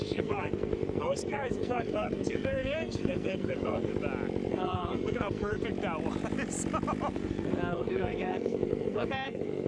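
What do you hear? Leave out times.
Large chainsaw boring a plunge cut into a fir trunk to set the hinge wood.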